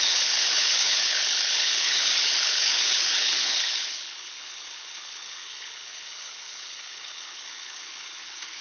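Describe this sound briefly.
Milwaukee M18 Fuel Quick Lok articulating hedge trimmer attachment running on its battery power head, cutting through a hedge.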